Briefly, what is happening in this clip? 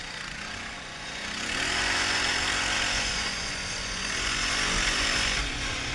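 Honda 450 ATV's single-cylinder engine running under way, rising in pitch through several throttle surges and dropping back between them.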